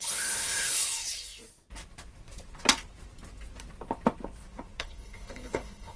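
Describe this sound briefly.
Corded power drill boring holes into a wooden cabinet panel.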